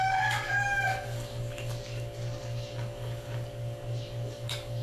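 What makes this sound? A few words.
rooster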